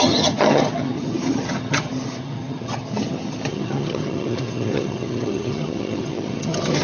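Clinks and knocks of dishes or utensils being handled: a short clatter about half a second in, another knock a little later and more clatter near the end, over a steady machine hum.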